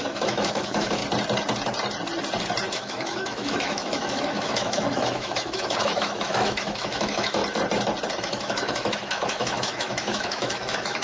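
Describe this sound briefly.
Hand-cranked circular knitting machine running, its needles clattering in a rapid, steady stream of clicks as the cam ring goes round, with a few louder clacks along the way.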